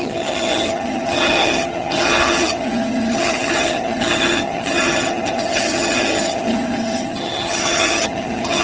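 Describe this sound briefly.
Small benchtop band saw running with a steady motor hum while its blade makes a quick series of short cuts through a strip of softwood, each cut a brief rasping burst.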